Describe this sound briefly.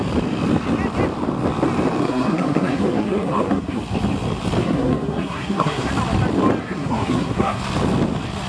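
Engine and propeller of a radio-controlled model airplane.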